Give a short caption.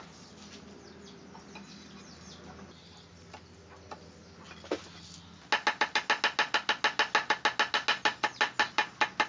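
Cleaver chopping fast on a thick wooden chopping block: a few single knocks.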